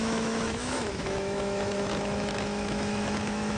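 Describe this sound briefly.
1960 Cooper T53 Lowline racing car's engine heard on board at race pace.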